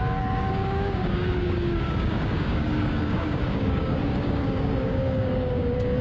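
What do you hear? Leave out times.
Modlite dirt-track race car's four-cylinder engine heard from inside the cockpit at racing speed, over a constant low rumble.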